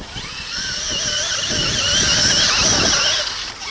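Traxxas E-Maxx electric RC monster truck running on a 3S battery, its motors whining high, the pitch wavering up and down with the throttle, over wind buffeting the microphone.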